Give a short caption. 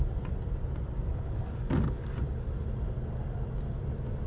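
Water bubbling and splashing in a cooler bait tank from a pump-driven venturi aerator, over a low steady rumble.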